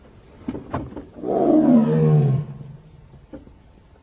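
Bengal tiger roaring once, a single call of just over a second that falls in pitch, with a few faint clicks around it.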